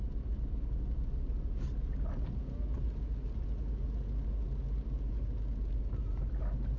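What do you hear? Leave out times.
A car driving on a wet road in the rain, heard from inside the cabin: a steady low rumble of engine and tyres.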